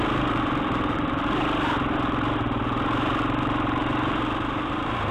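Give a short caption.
Enduro motorcycle's single-cylinder four-stroke engine running loud and close to the microphone at fairly steady revs while riding over loose stones and dirt track.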